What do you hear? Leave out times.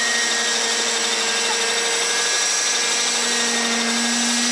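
Radio-controlled model helicopter's small engine and rotor running steadily with a buzzing whine as it lifts off.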